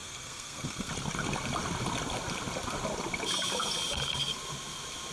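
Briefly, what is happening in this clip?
Scuba diver's breathing through a regulator.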